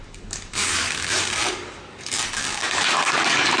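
Paper wrapper layer being torn and peeled off a plastic LOL Surprise Under Wraps capsule, crackling in two bursts: a short one about a second in and a longer one from about two seconds on.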